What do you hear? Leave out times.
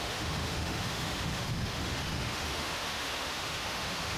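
Thunderstorm downburst: heavy rain and strong wind through trees, a loud, steady rushing noise.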